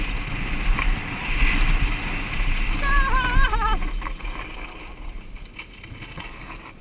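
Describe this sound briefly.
Ride noise of a downhill mountain bike on a dry dirt trail, heard from a helmet-mounted camera: wind buffeting the microphone over a steady rumble and rattle from the tyres and bike on the ground.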